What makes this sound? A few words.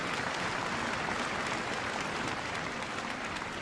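crowd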